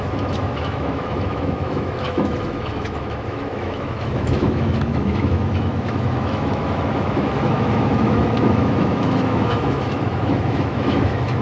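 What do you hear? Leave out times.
Inside a semi-truck cab: the diesel engine runs steadily at low speed while the cab and trailer rattle and clatter over a rough gravel quarry road.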